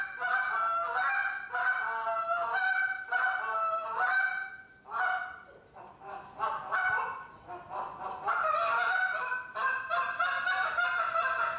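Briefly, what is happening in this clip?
Hand-held goose call blown by a contest caller in a fast, unbroken run of honks and clucks.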